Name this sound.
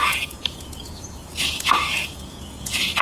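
knife chopping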